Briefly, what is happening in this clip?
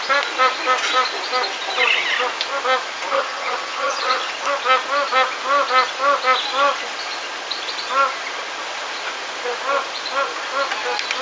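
Magpie geese honking.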